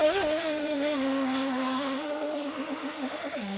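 Two-stroke OS 40 VRM glow engine with a tuned pipe, driving an RC rigger hydroplane at speed: a high, wavering wail that falls in pitch and grows a little fainter, dropping lower about three and a half seconds in.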